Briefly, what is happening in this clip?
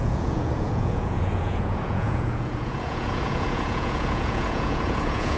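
City street traffic: a steady rumble of road vehicles.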